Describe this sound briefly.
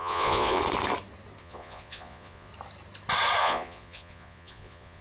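Eating sounds at a table.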